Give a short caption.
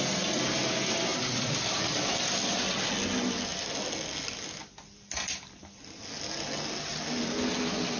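Motor of an N gauge model locomotive whirring as it runs along the track.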